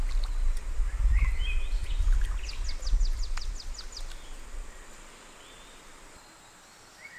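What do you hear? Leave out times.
Forest ambience: scattered bird calls and chirps over a steady high insect drone.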